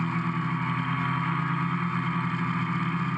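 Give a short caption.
Gaui 500X quadcopter's four brushless motors and propellers running in flight, heard close up from a camera mounted on its frame: a steady low hum with a higher whine that wavers slightly.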